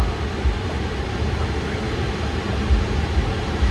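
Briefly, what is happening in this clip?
Cabin air-conditioning fan of a parked BMW i4 blowing, turned up: a steady low rumble with a faint airy hiss.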